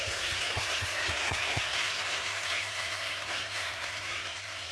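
Audience applauding: a dense patter of many hands clapping, with a few louder claps close by in the first couple of seconds, gradually dying down. A steady low hum runs underneath.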